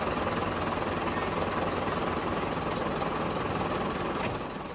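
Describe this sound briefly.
An engine running steadily, with voices in the background.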